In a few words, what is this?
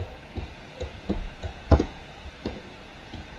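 computer mouse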